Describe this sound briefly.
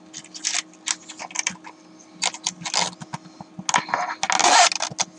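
Irregular clicks, scrapes and rustles of a plastic CD carry case and discs being handled, over a faint steady low hum.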